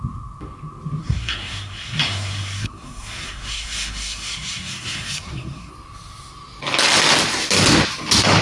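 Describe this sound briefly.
Clear plastic wrapping on a rolled rug crinkling and crackling as it is handled and pulled off.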